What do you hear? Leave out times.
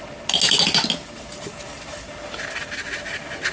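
A paintbrush scratching lightly over paper in short strokes, heard as faint, scattered ticks.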